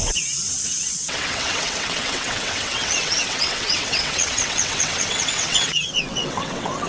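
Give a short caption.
Small songbirds chirping and singing in quick, high, repeated phrases over a steady background hiss. The recording changes abruptly several times.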